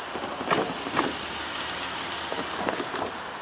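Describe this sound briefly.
Outdoor ambience of steady wind noise on the microphone.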